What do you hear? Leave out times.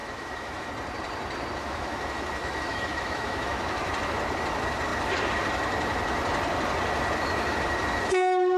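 Two British Rail Class 37 diesel-electric locomotives with English Electric V12 engines, heading a train. The engines run steadily and grow louder as the train gets under way.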